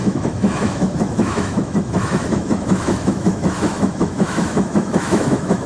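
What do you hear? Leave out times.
Ivatt Class 2 2-6-0 steam locomotive 46443 working a train, its two-cylinder exhaust chuffing in a slow, even beat that grows steadily louder as the engine approaches.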